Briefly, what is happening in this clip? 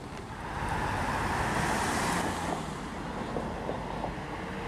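Road traffic on a street.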